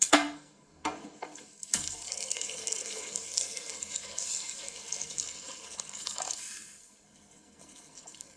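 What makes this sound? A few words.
pouring liquid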